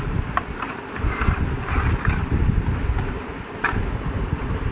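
Cardboard packaging being opened and handled: the box's flaps and tabs scraping and rustling, with a stretch of rustling about one and a half to two and a half seconds in and a few sharp clicks, the clearest near four seconds. A steady low rumble runs underneath.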